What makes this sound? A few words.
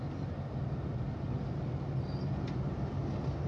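train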